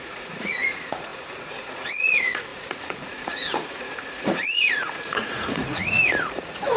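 Newborn kitten mewing: about five short, high-pitched cries that rise and fall in pitch, roughly one every second or so.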